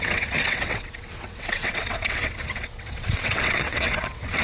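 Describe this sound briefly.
Plastic baby walker rolling over brick paving and dirt, its wheels and frame rattling, with irregular clicks and knocks.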